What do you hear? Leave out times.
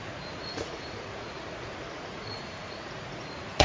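A few sharp knocks of a hatchet on wood.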